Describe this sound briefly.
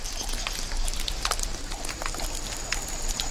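Tropical forest ambience: heavy rain pattering and dripping, with a high insect drone that swells and fades.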